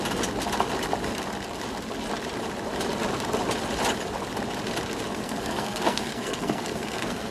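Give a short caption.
Cabin noise of a moving Toyota Land Cruiser 120: a steady engine and tyre drone with scattered knocks and rattles.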